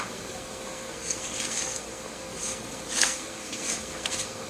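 Hands mashing a stick of butter into ground María cookie crumbs in a pie pan. From about a second in there are faint, short gritty rustles and squishes, roughly two a second.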